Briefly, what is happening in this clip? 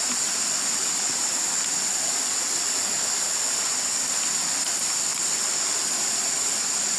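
Insects droning steadily in several high, even tones over the rushing of a flowing river.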